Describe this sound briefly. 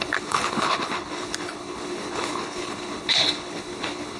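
Child's small fork scraping and tapping on a plastic plate while picking up food.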